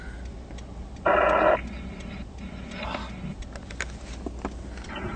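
A scanner radio inside the vehicle gives one brief, loud, tinny burst of about half a second, a second or so in, over the vehicle's steady low rumble.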